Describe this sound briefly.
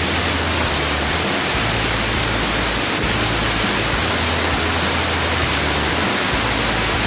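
Angle grinder with a diamond blade cutting through a granite slab.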